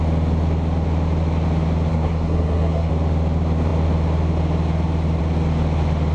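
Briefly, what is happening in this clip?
Cessna 150's Continental O-200 four-cylinder engine and propeller droning steadily in cruise, heard inside the small cockpit.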